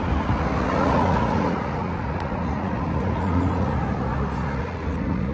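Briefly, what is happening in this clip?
Road traffic: several cars pass one after another, each swelling and fading, over a steady low hum.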